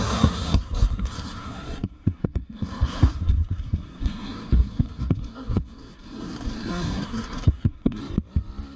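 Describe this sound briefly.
Dirt bike engine revving up and down, its pitch rising and falling with the throttle on a rough woods trail, with frequent sharp knocks and clatter from the bike and suspension hitting roots and bumps.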